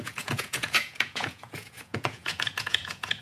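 Rapid clicking and light knocks from a one-handed bar clamp being worked and a thin wooden strip being shifted in its jaws, ratchet-like clicks coming in quick runs.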